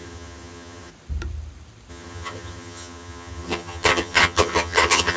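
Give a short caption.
A tiger-shaped tin box being handled and opened.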